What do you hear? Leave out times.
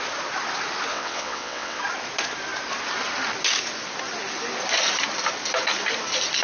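Camping gear handled on a folding table: two single sharp clicks.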